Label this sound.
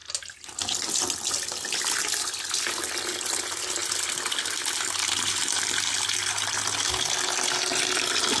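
draining liquid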